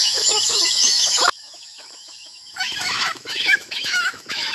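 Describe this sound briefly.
Native chickens clucking and calling over a steady high insect drone.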